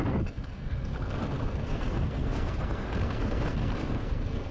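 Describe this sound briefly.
Wind buffeting the microphone on a downhill mountain bike running fast down a dry dirt and rock trail, with a steady rumble of tyres on the ground and frequent sharp knocks and rattles as the bike hits bumps.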